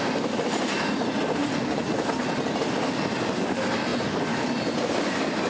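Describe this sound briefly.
Double-stack intermodal freight train's loaded well cars rolling past at close range: a steady, loud rumble of steel wheels on the rail with light clicks scattered through it.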